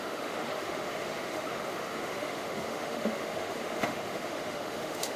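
A steady hiss of background noise. Over it come a few light knocks, about two and a half and three and a half seconds in, and a faint high clink near the end, as a glass pane is handled and set into a wooden cabinet frame.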